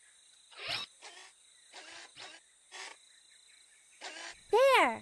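Night-time insect chirring as a steady high background, with a few short soft clicks and rustles. About four and a half seconds in comes one short, loud vocal sound that rises and then falls in pitch.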